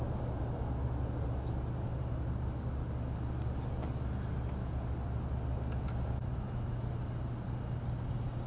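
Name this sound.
traffic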